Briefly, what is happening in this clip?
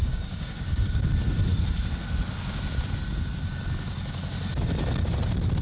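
Boeing CH-47 Chinook tandem-rotor helicopter hovering low under a sling load: a dense, rapid beat from the rotors over a deep rumble, with a steady high turbine whine above.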